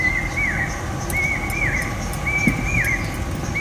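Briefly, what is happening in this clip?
A bird chirping outdoors.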